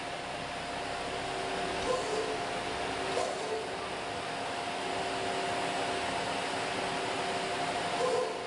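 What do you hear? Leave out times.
Miyano ANX-42SYY CNC lathe machining a brass workpiece.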